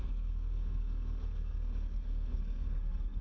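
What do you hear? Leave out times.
Touring motorcycle's engine running steadily at road speed, heard from a camera mounted on the bike, under a constant rush of wind and road noise.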